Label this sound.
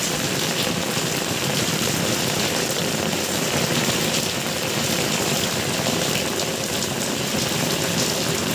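rain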